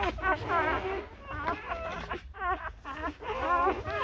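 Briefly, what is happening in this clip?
Dogs whimpering and whining during a whelping: many short, high, wavering cries one after another.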